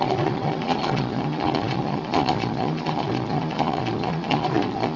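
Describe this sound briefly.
Domestic sewing machine doing free-motion embroidery: the needle stitches through hooped linen under a free-motion foot.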